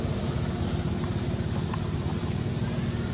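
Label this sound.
rumble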